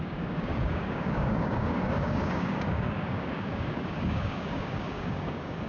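Steady sea noise of waves washing, mixed with wind on the microphone, swelling briefly about one and a half seconds in.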